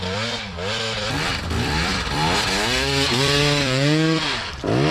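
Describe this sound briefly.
Two-stroke dirt bike engines revving up and down over and over, their pitch rising and falling as the bikes ride through snow, with a few abrupt breaks between stretches.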